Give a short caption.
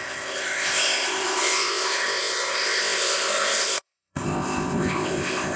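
Sport motorcycles riding fast through a bend one after another, their engine notes rising and falling as they rev up and back off.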